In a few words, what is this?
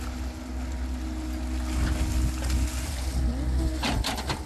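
excavator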